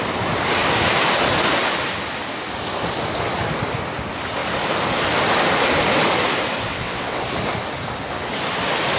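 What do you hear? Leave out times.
Small ocean waves breaking and washing up a sandy beach.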